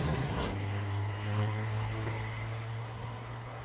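A vehicle engine running with a steady low hum that sets in under a second in.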